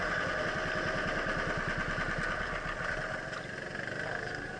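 Go-kart engine heard from the kart itself, running at low revs as the kart slows to a stop in the pits, its sound gradually dropping in level.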